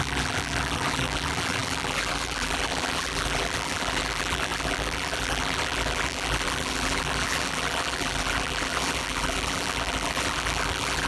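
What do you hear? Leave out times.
Steady rush of water circulating through a fish holding tank, with a faint steady hum and a low, uneven rumble underneath.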